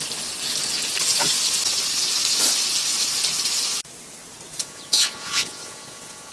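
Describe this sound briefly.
Hot oil sizzling as strips of banana blossom deep-fry in a steel wok, while a slotted steel spatula scrapes and clinks against the wok and a wire-mesh strainer as the fried pieces are scooped out.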